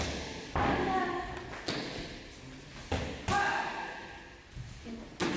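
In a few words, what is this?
kick impact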